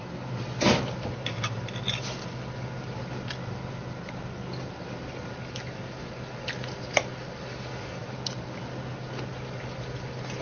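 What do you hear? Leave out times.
Metal fork clinking and scraping against a ceramic dinner plate while picking up salad, in scattered separate taps, with a few louder clinks. A steady low hum runs underneath.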